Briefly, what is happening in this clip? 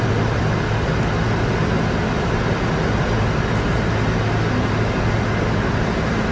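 Boeing 747-400 in flight heard from inside the fuselage: a steady jet engine drone and airflow rush with a strong low hum.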